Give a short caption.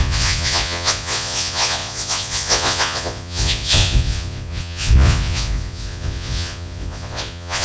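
Foil-lined plastic bread packet crinkling and tearing as hands handle it and pull it open.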